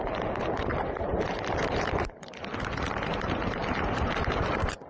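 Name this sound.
floodwater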